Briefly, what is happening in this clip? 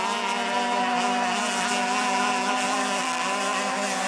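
Two radio-controlled racing boats running at speed, their motors giving a loud, steady, buzzing whine made of several pitches that waver and glide a little as the boats turn and pass each other.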